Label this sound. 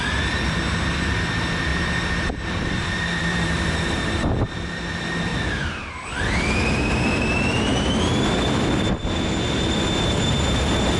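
motor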